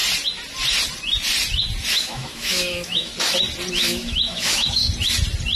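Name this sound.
broom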